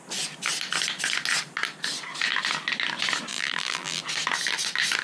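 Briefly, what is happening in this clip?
Aerosol spray paint can being shaken.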